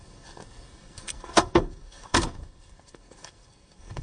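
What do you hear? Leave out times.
A few sharp clunks against an old car's steel bodywork as its door is handled.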